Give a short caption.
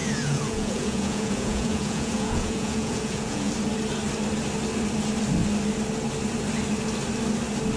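RIDGID K9-306 flex-shaft drain machine spinning its cable in a grease-clogged drain line.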